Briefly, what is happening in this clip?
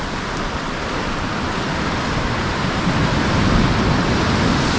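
Ocean surf.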